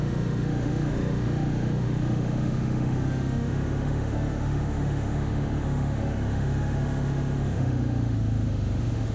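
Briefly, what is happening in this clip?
Off-road vehicle engine running steadily at trail speed.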